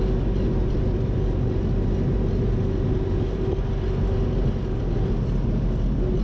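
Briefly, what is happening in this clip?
MTZ Belarus 892 tractor's four-cylinder diesel engine running steadily as the tractor drives, heard from inside the cab.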